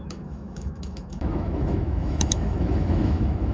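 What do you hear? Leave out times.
A few taps on a laptop keyboard.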